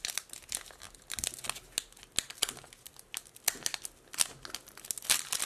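Foil wrapper of a hockey card pack crinkling and tearing as it is opened by hand, in a quick run of sharp crackles.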